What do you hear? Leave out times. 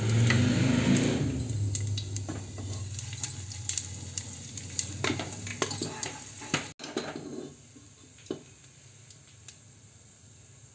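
Food sizzling in hot oil in a pressure cooker.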